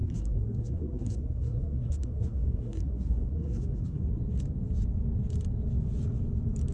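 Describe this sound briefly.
A loud, steady low rumble, with many small irregular clicks and knocks from gloved hands and tools working on a hose clamp and fittings under a truck.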